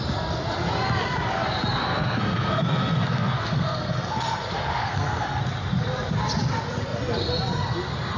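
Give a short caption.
A basketball bouncing on a hardwood gym floor during play, repeated short thuds over the indistinct voices of spectators, in a large echoing gym.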